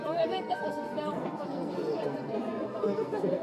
Brugge, België - Bruges belfry
Belfort. A flood of tourists near the belfry, whose carillonneur plays with an undeniable talent.